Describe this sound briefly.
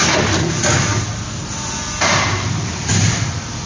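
Shoe-sole molding press and its molds being worked by hand.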